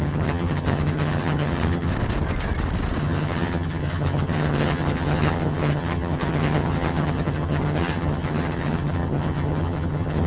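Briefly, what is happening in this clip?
Steady wind rush and rumble on the microphone of a camera on the roof of a moving car, with the running engine of a Piper Cub flying close overhead mixed in. The level stays steady throughout.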